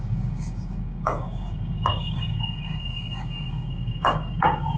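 Chalk writing on a blackboard: four sharp taps of the chalk against the board, with faint scratching between them.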